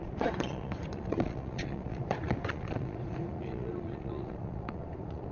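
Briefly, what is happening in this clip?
Tennis rally on a hard court: racket strings striking the ball and the ball bouncing, a string of sharp pops at irregular intervals, with short squeaks from shoes on the court surface.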